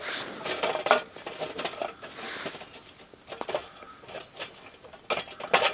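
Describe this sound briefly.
Wooden sticks clattering and knocking against one another as they are sorted from a pile and stood in a small metal wood stove, with clinks against the stove's sheet metal.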